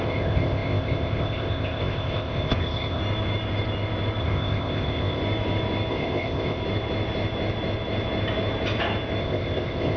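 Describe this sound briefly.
EMD HGMU-30-R diesel-electric locomotive idling steadily: a constant low engine hum with a steady whine layered over it.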